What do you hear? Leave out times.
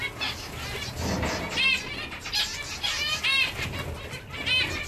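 Zebra finches calling over and over, a busy stream of short, arching chirps, with some wing flutter.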